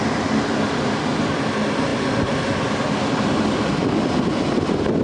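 Homemade waste-oil burner flame swirling in a cyclone vortex, burning with a steady rushing noise that stays even throughout.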